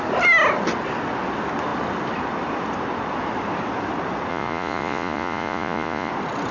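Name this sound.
cat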